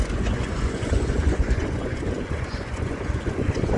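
Wind buffeting the microphone of a camera moving along a street: a steady, low rumbling noise.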